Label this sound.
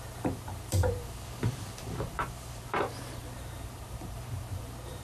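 fly tying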